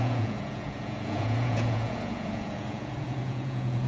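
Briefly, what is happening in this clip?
Vehicle engine running at idle.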